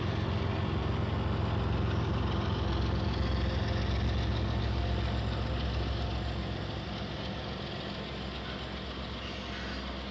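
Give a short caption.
Union Pacific diesel freight locomotives approaching.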